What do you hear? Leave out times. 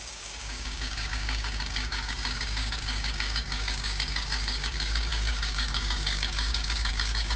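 Small-block Chevy V8 with headers, idling steadily.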